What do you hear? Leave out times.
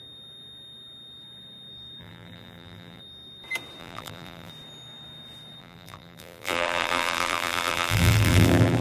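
A thin, steady high beep.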